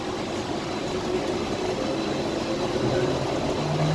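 Skylink rubber-tyred automated people mover running along its guideway, heard from inside the car: a steady rumble of running noise that grows gradually louder, with a low hum coming in about three seconds in.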